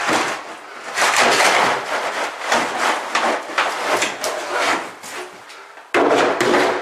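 Acrylic shower pan being handled and lowered into place: the thin plastic shell scraping and knocking against the wall framing and floor, with a sudden knock near the end.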